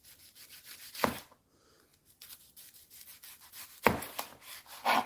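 Chef's knife slicing a red onion into thin rings: a quick run of crisp cuts with the blade tapping the board, with a few louder knocks among them.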